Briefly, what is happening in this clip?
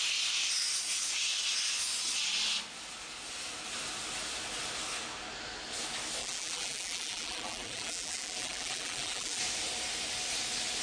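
CNC turning lathe machining an aluminium part.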